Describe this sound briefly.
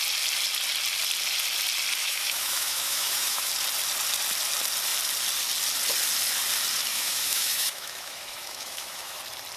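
Diced watermelon rind, onion and tomatoes sizzling in hot oil in a frying pan.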